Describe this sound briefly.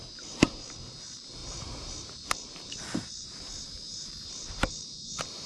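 Steady, pulsing chorus of insects, high-pitched and continuous, with a few sharp knocks scattered through it.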